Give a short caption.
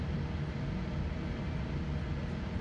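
Cabin noise aboard a Boeing 787-8 Dreamliner taxiing: a steady low rumble from its Rolls-Royce Trent 1000 engines at taxi power, with a couple of faint steady tones above it.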